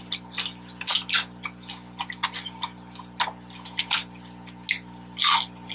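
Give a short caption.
A person chewing and biting into fast food close to the microphone.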